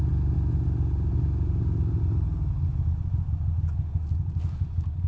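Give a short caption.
Ducati Monster 620's air-cooled V-twin engine running while the motorcycle rides slowly along a city street.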